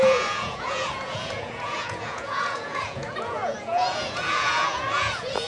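Youth football crowd shouting and cheering as a play starts, many voices overlapping, with one loud high call about half a second in.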